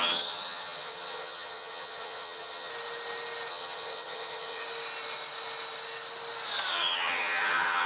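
Bosch plunge-cut track saw starting up with a quick rising whine, running steadily as it cuts through a wooden cladding board along its guide rail, then winding down with a falling whine near the end.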